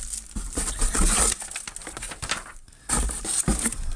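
Plastic wrapping crinkling and a cardboard shipping box being handled, in irregular rustling bursts, with a soft knock of the box near the end.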